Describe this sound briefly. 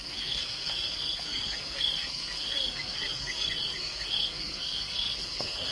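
Insect chorus in grassland: a steady high-pitched drone with a regular, quick chirping laid over it, unchanging throughout.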